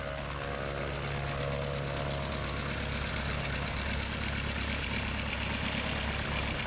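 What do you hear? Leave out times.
Propeller engine of a small flying boat running steadily as it taxis on the water.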